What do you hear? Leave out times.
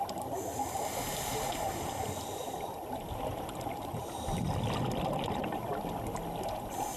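Scuba diver's exhaled breath bubbling out of the regulator, heard underwater.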